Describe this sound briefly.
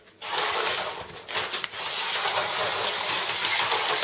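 Kittens scrambling through a heap of packing paper, the paper crinkling and rustling.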